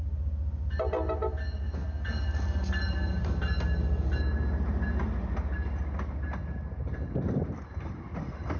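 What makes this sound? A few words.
train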